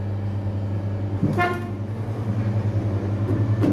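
Electric potter's wheel motor humming steadily as the wheel turns. A short, high-pitched, horn-like toot sounds about one and a half seconds in, and a brief knock comes near the end.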